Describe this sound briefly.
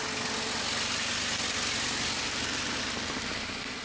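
Hyundai i30 hatchback driving up past the microphone and slowing to a stop.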